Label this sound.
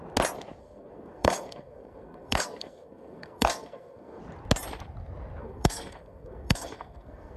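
pistol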